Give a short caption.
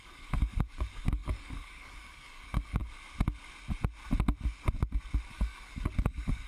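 Wakeboard planing fast across lake water behind a cable tow: a steady hiss of water spraying off the board, with frequent irregular low thumps.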